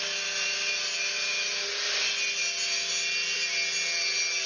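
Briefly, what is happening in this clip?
Electric angle grinder grinding metal.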